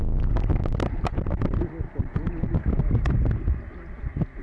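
Phone microphone held underwater in a river: a loud, muffled rumble of water on the mic with many sharp knocks, easing off after about three and a half seconds.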